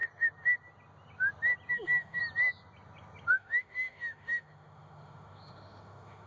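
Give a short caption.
A person whistling bird-call imitations up close to draw birds in: a run of loud whistled phrases, each an upward slur into a held or quickly repeated note.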